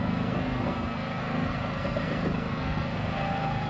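Small engine running steadily at an even idle, a constant low drone.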